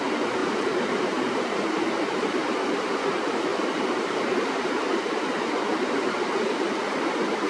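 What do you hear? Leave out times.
Shallow stream flowing over its bed, a steady, even rush of water with no break.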